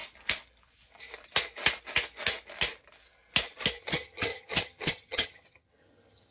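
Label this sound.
jar of grain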